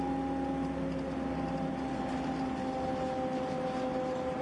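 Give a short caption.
Inside a Volvo B7RLE single-deck bus under way: its 7-litre six-cylinder diesel and ZF automatic gearbox running steadily, with a whine held at a near-constant pitch that shifts slightly a few times, over low road rumble.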